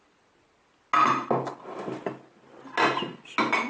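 Glass baking dish and glass bowl being set down and moved on a wooden table: a loud knock about a second in, then several more knocks and clinks.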